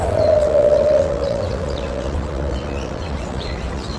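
A man's long audible breath out, a soft slightly falling tone lasting about two seconds, over low wind rumble on the microphone, with a few faint bird chirps.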